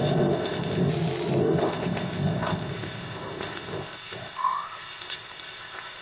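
Sliced onions and diced potatoes frying in oil in a nonstick pan, a steady sizzle with small crackles and pops. A low hum drones under it for the first few seconds, and a few sharp clattering knocks come near the end.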